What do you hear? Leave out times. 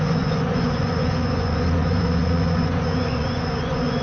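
Honey bees buzzing as they forage on corn tassels: a steady low hum.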